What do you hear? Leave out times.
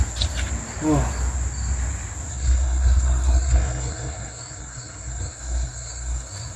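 Insects chirring steadily in the background.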